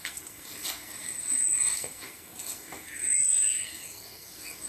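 A bird repeating a single short, high, thin note about every second and a half, three times, over faint, near-silent outdoor background with a few soft ticks.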